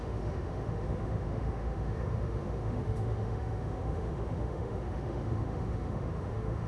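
Boat engine running steadily as the boat cruises across the harbour, a low rumble with a steady tone on top, along with the rush of water against the hull.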